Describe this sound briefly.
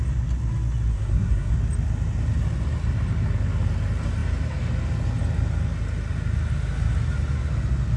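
Small crawler bulldozer's diesel engine running steadily as it pushes dirt, a deep continuous rumble.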